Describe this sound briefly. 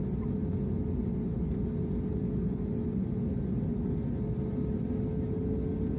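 Jet airliner's engines heard from inside the cabin while taxiing.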